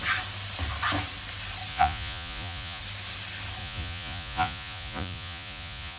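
Chopped onions, ginger and garlic sizzling in butter in a nonstick frying pan while a spatula stirs them, with about five sharp scrapes of the spatula against the pan.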